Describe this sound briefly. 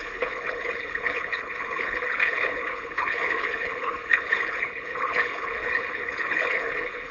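Pool water lapping and sloshing around kayaks at the surface, over a steady background hum, with brief small splashes now and then.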